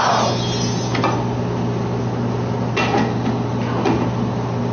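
Aluminium military mess tin over a gas burner, steaming food on its inner lid above boiling red bean porridge. A hiss of steam fades out in the first half second, then the lids are set in place with light metal clicks about a second, three and four seconds in, over a low steady hum.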